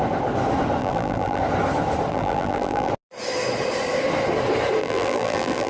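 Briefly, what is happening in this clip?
Running noise of a Sotetsu 12000 series electric train heard from behind the driver's cab, a steady rumble with wheel clatter on the rails.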